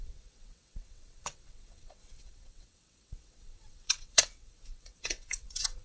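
Sharp plastic clicks and snaps as the HP 15-ay laptop's plastic back cover is worked loose by hand and tool. A few scattered clicks, then a quick run of them in the last two seconds, the loudest about four seconds in.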